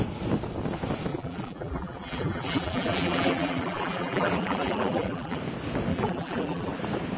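Four-engine turboprop transport plane running its propellers on the snow, a steady rumbling roar heavily mixed with wind buffeting the microphone.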